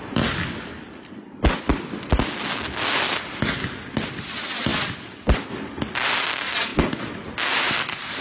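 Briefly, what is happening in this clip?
A 138-shot firework cake with mixed 1.2- and 2-inch tubes, firing shot after shot.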